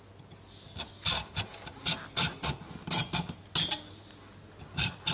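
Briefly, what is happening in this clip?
Hacksaw blade cutting into a brass hose-barb fitting held in a bench vise.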